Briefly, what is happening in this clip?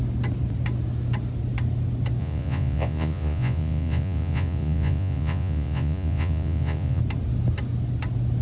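Vintage German cuckoo clock's mechanical movement ticking with quick, even ticks.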